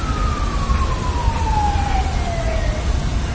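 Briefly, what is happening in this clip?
A distant siren's single wail: it rises quickly, holds briefly.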